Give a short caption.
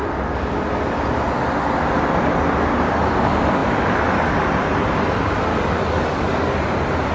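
City street traffic.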